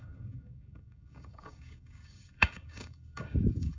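Gloved hands handling a trading card, with faint rustling and one sharp click or tap a little past halfway.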